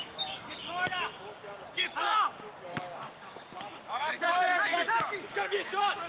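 Shouting voices of players and spectators on an outdoor football pitch, rising and falling in several calls, with two sharp thuds of the football being kicked, about a second in and about three seconds in.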